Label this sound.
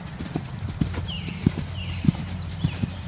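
horse hooves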